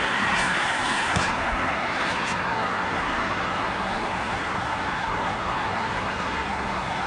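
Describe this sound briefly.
Steady, even background noise, a hiss-like rush with no clear tone.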